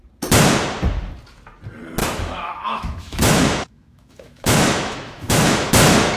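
A string of seven loud gunshots, shotgun blasts each with a long fading tail: a few spread out over the first four seconds, then four in quick succession.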